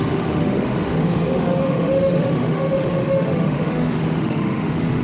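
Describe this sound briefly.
Madrid Metro train pulling into an underground station.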